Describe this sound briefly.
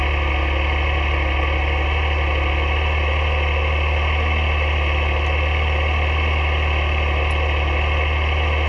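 Knocks and clunks of handling around a Yamaha YXZ1000R side-by-side.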